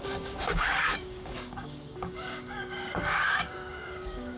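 Kitchen knife slicing through raw beef chuck roast on a wooden cutting board: two cuts about two and a half seconds apart, each a brief rasping slice with a sharp tap of the blade.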